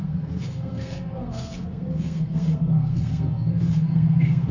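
A hand mixing shredded cabbage with flour in a steel bowl: repeated soft rustling, squishing strokes. A steady low engine-like hum runs underneath and is the loudest part.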